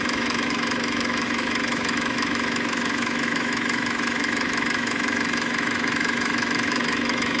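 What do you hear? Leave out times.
Steady mechanical running noise with a fine, fast rattle, unchanging throughout.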